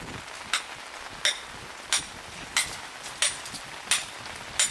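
Stonemason's rock hammer striking the edge of a sandstone block, seven sharp blows at an even pace of about three every two seconds, chipping off stone to shape it.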